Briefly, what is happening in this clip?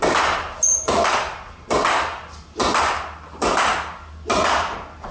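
Badminton racket hitting a shuttlecock in a solo rally against a wall, with the shuttle's knocks on the wall in between.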